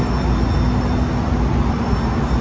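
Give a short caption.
Link light rail train rolling slowly to a stop at the platform: a steady low rumble.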